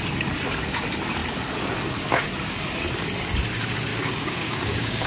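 Water gushing steadily from a pipe into a small concrete tank, splashing onto the water inside; the flow is running high after rain.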